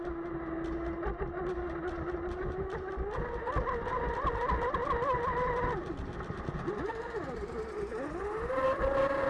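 Onboard sound of a 6S electric RC speedboat's brushless motor whining under throttle. Its pitch steps up about three and a half seconds in, drops and slides up and down as the throttle is eased, then rises again, over a rapid patter of the hull hitting the water.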